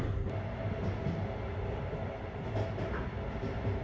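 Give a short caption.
Running noise of a Fadak passenger train heard from inside the carriage: a steady low rumble and rattle.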